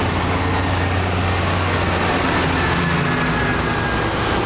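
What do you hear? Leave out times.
Diesel farm tractors, among them John Deeres, driving past one after another at road speed. Their engines run loudly and without a break, the engine note shifting in pitch as each tractor goes by.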